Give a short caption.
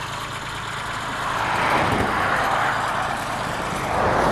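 Road traffic passing: five vehicles go by one after another, each a swell of tyre and engine noise that rises and fades, over a steady low hum of an idling engine.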